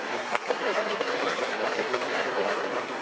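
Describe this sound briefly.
Large aerial fireworks display: a dense, unbroken crackle of many shells bursting at once.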